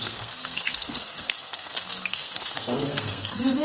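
Chopped onions sizzling and crackling as they fry in oil in an aluminium pot, stirred with a metal slotted spoon.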